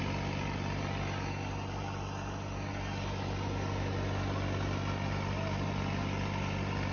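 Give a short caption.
New Holland 5620 tractor's diesel engine running steadily under load while pulling a super seeder, whose rotary blades churn through the soil.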